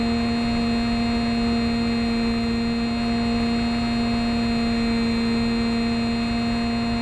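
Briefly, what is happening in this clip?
Small electric motor and propeller of a HobbyZone Champ RC plane buzzing at a steady pitch in flight, heard from a camera mounted on the plane, over a rushing hiss of wind on the microphone.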